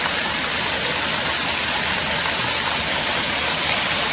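A torrent of red wine from burst distillery tanks rushing down a street, a steady, even rushing like a fast stream.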